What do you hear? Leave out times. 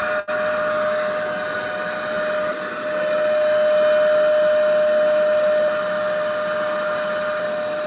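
Vacuum cleaner running with a steady whine as its hose sucks up sawn foam and debris.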